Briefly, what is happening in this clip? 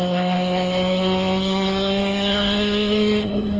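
Race car engine heard from inside the cockpit, running hard and steady at high revs. Its note swells and eases in a repeating cycle.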